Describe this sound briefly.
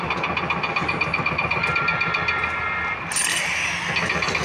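An engine idling with a rapid, even ticking over a steady low hum.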